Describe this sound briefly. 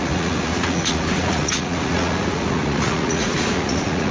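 Automatic book-sewing machine running: a steady mechanical clatter with a faint hum, and sharp clicks here and there.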